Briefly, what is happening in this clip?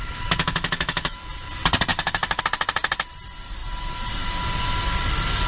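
Three bursts of rapid machine-gun fire.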